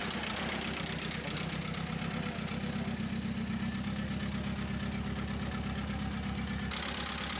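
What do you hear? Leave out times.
Ford Y's small four-cylinder engine idling steadily.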